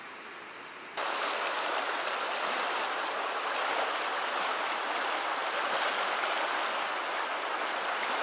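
Steady rush of a river's flowing water. It starts fainter, then turns abruptly louder about half a second in and holds steady.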